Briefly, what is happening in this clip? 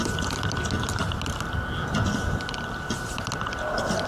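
Wind rumbling on the microphone, with scattered sharp clicks and taps throughout.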